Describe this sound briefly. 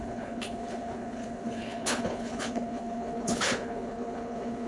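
A steady hum with a few clicks and knocks.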